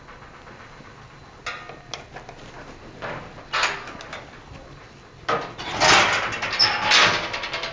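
Latches of a steel electrical control cabinet being worked and its door pulled open: a series of metallic clicks and clunks, loudest about six and seven seconds in, followed near the end by a fast run of small clicks.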